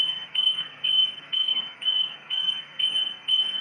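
Genset control panel's alarm buzzer sounding a loud, high-pitched beep about twice a second. It is raised because the panel's AC sensing has been lost after the supply behind it was switched off, leaving the panel running on its UPS.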